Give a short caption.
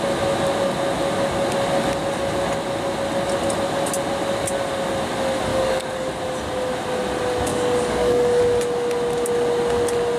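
Cabin noise of an Embraer E-175 taxiing, with its General Electric CF34 turbofans at low power.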